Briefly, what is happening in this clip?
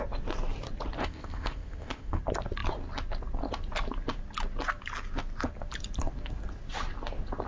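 Close-miked biting and chewing of fresh strawberries, a dense run of small clicks and crackles.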